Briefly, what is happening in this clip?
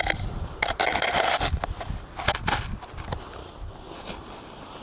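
Close-up handling noise on an action camera set in the snow: uneven loud bursts of rubbing and scraping of snow and clothing against the camera.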